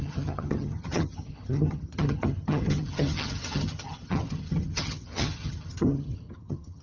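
A Pomeranian and two Dalmatian puppies wrestling on a tiled floor: irregular scrabbling and bumping of paws and bodies, easing off near the end.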